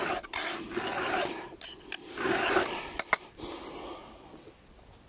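Round file rasping across the cutters of a chainsaw chain in several short strokes, with a few sharp metal clicks as the file meets the chain. It is deburring the outside of the teeth and finishing the sharpening. The strokes stop after about three and a half seconds.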